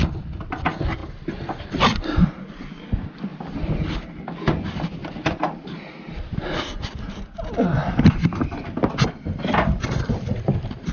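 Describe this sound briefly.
Climbing an old wooden ladder with the camera held in hand: repeated knocks, bumps and scrapes of the camera and hands against the wooden rails and rungs.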